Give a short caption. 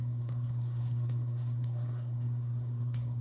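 A steady low hum.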